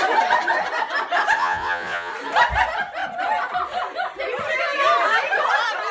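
A group of women laughing together, several at once, with excited chatter mixed in.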